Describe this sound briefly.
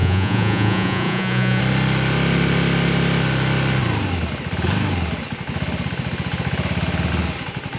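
2024 KTM 390 Duke's 399 cc single-cylinder engine running while stationary, idling between throttle blips.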